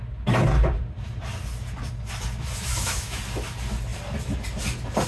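A single heavy thump about half a second in, then faint rustling and light knocks of someone rummaging out of sight, over a steady low hum.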